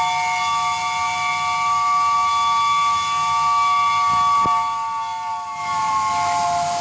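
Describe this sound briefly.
Steam locomotive whistle sounding a long, loud chord of several notes, the pitch rising slightly as it starts.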